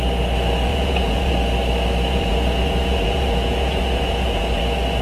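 Steady background hum and hiss: a low mains-type hum with a thin steady high whine, unchanging throughout.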